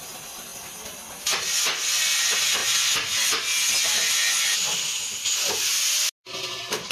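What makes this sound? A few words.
gas torch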